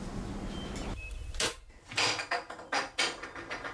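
A handful of sharp clicks and knocks in the second half, about five in under two seconds, over quiet room tone.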